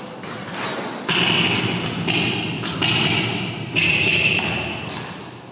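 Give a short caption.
A basketball dribbled hard on a gym floor, a quick run of bounces.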